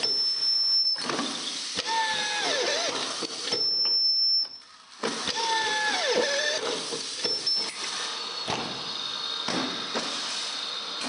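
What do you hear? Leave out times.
Schirmer Powasert through-feed screwing machine driving screws through a PVC window profile into its steel reinforcement. The screwdriver runs over and over, several runs with a whine that falls in pitch, separated by brief pauses.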